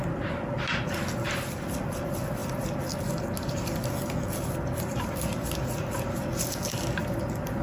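Silicone spatula stirring melted chocolate in a glass measuring cup, with faint scraping and squishing. There is a sharp tap about half a second in, and near the end a ringing glass clink.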